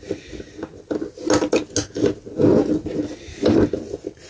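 Screwdriver prying at the parts of a diecast toy truck: a run of small clicks and scrapes, the sharpest about one and a half seconds in, at about two seconds, and near four seconds.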